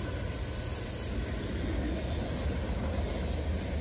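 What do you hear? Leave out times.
Freight train's gravel hopper cars rolling past: a loud, steady rumble of steel wheels on the rails.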